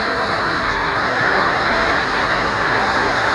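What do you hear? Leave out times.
Steady rushing wind noise on a small keychain camera's microphone as it flies at altitude, with a faint high whine that rises and falls a few times.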